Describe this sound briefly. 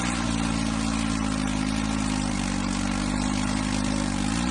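New Holland 3630 tractor's diesel engine running hard, pulling a heavily loaded trolley.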